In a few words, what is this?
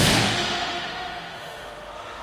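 bang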